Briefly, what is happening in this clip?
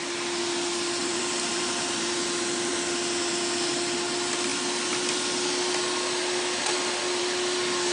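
1995 Hoover Power Drive Supreme upright vacuum running in tool mode, a direct-air machine with an upgraded fan impeller, drawing air through its attached hose.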